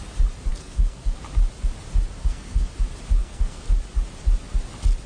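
Steady rhythmic low thumping, about three beats a second, unchanging throughout.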